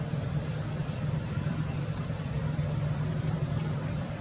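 A steady low hum under a constant hiss, with no distinct events.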